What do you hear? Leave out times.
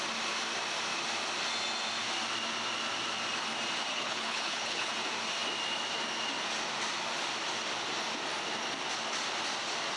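New York City Subway R160 train pulling out of an underground station.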